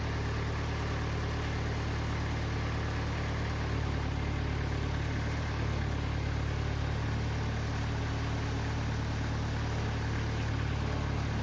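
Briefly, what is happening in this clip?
Engine of a TimberKing 2020 portable band sawmill running steadily.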